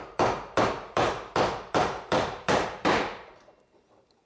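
A mallet striking a chisel about nine times in a steady rhythm, roughly two and a half blows a second, stopping about three seconds in. The chisel is being driven straight down along the knife line to chop the baseline of a half-blind dovetail pin socket.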